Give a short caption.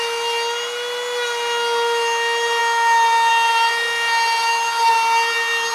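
Handheld router motor running at a steady high whine while its bit cuts a groove along the inside face of a wooden board.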